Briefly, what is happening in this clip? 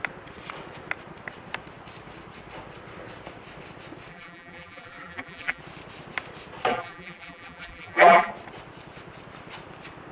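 Bristle brush scrubbing a small wet part of a service fuse connection block in quick back-and-forth strokes, in two long spells with a short pause between them.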